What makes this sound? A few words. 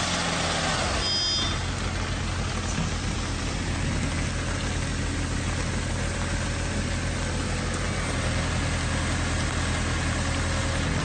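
backhoe engine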